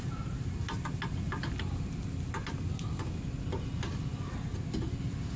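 Light metallic clicks and taps in irregular clusters as a Mitsubishi Lancer's rear drum brake shoe, springs and adjuster are handled and seated on the backing plate, over a steady low rumble.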